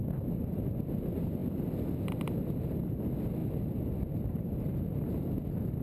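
Wind buffeting the microphone of a bicycle-mounted camera while riding: a steady low rumble. About two seconds in there is a quick cluster of three high ticks.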